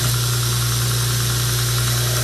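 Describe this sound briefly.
Belt grinder running with a steady motor hum while a knife's handle scales are ground down flush with the tang against the belt.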